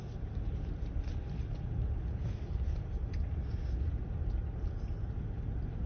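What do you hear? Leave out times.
Steady low rumble of a vehicle driving on packed beach sand, heard from inside the cabin: engine and tyre noise.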